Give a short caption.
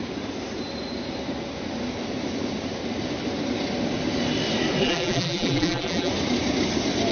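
A local passenger train hauled by a China Railways DF11 diesel locomotive approaches and rolls past.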